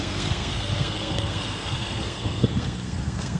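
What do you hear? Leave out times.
A motor vehicle running past out of sight.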